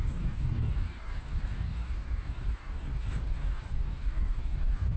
Cuenca, Cuenca, España - #SoundwalkingCuenca 2015-11-27 Soundwalk crossing the Júcar River, Cuenca, Spain
A soundwalk through a park, crossing the Júcar river in Cuenca, Spain.
Luhd binaural microphones -> Sony PCM-D100